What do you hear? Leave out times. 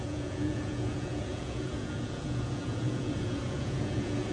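Steady running noise of an oil-fired hydronic boiler plant, its burner and circulator pumps, with a constant low hum and a steady higher tone over an even rush.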